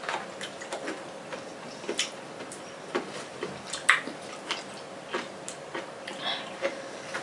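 Two people eating soft jackfruit bulbs close to the microphone: chewing with irregular mouth smacks and clicks, a few a second.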